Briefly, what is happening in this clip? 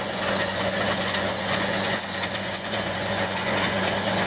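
Tractor engine running steadily under load, pulling a Rapisarda plough through dry, cloddy soil.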